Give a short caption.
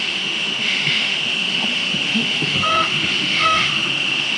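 A steady chorus of night insects, cricket-like trilling held at one high pitch.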